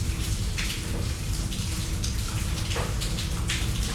Soundscapes > Urban
Rain Gutter Parking Garage Part 2
A second recording of a flowing rain gutter in a parking garage. Equipment: Pair Clippy Omni Mics Zoom F3 field recorder
parkinggarage, dripping, weather